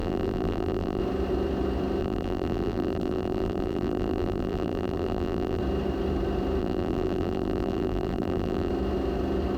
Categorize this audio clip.
Sound effects > Objects / House appliances